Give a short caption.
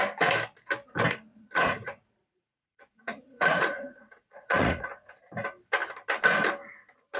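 Knocks and clanks from the rice cooker's metal housing being handled and turned over on the bench, some strokes ringing briefly, in irregular clusters with short pauses.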